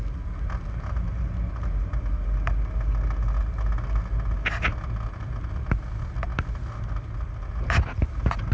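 Low steady rumble of a car moving slowly along a narrow lane, with several short sharp knocks in the second half.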